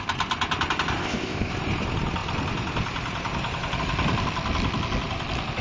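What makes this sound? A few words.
diesel engine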